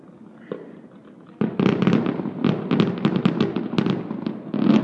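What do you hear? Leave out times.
Fireworks grand finale: a rapid barrage of overlapping bangs and crackles from bursting aerial shells.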